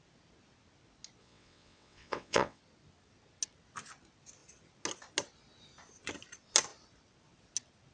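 Irregular sharp plastic clicks and knocks as a plastic bicycle phone clip mount is handled and set down on a table and a plastic ruler is laid beside it.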